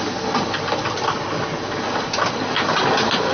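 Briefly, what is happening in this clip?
Bachmann Ivatt 4MT model steam locomotive running along the model railway track towards the listener.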